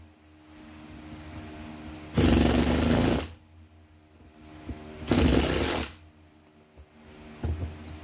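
Ryobi cordless impact driver hammering screws into a wooden block in three bursts: about a second long, then a shorter one, then a brief one near the end as the screw seats.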